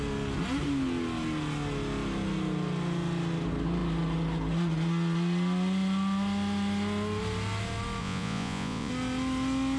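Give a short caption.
Turbocharged Chevrolet Opala race car engine pulling hard through the gears.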